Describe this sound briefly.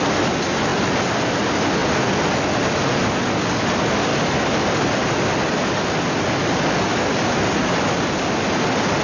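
Whitewater glacial river rushing over boulders in a narrow rock gorge: a steady, even roar.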